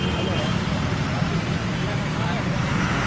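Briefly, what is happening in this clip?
Steady roadside background noise with a low rumble, typical of traffic passing on a road, with faint voices of people talking nearby.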